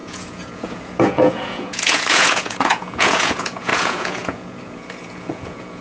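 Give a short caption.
Paper shopping bag and plastic wrapping rustling and crinkling in several short bursts as purchases are taken out and set on a table.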